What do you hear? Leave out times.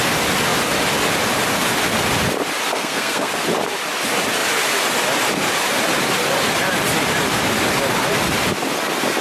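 Ocean surf breaking, a steady roar of wave noise, with wind buffeting the microphone in gusts.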